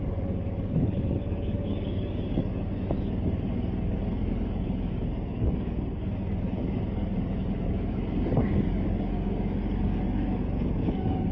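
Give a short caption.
Road vehicle running along a city street, heard from on board: a steady low engine and road rumble with a thin whine that slowly rises in pitch as it gathers speed, and scattered light knocks.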